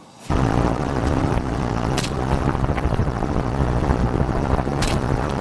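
Helicopter running steadily: a loud, even rotor and engine drone with a low hum, starting abruptly about half a second in after a brief gap. Two short sharp clicks cut through it, about two and five seconds in.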